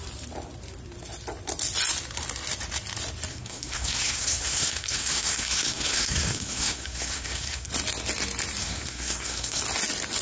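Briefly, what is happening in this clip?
Clear plastic wrapping crinkling and rustling as hands pull it off an analog multimeter.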